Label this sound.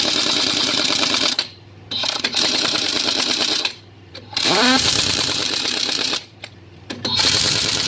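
impact wrench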